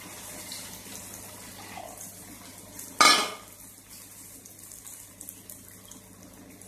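Ground spice paste and curry leaves frying in oil in an iron kadai, a steady faint sizzle. About three seconds in there is a single sharp metallic clank of a utensil against metal that rings briefly.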